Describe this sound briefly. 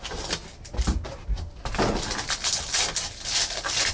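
Hands tearing into and crinkling a foil trading-card pack, mixed with the clicks and knocks of a cardboard card box being opened and cards being handled.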